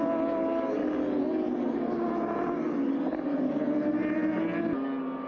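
Racing superbike engines running at high revs as the bikes go through corners, their pitch easing down and climbing again. The sound changes abruptly about four and a half seconds in.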